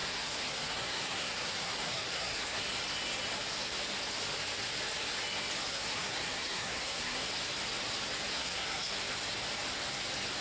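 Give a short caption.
Water running through aquarium filtration, a steady even hiss like light rain, over a faint low hum.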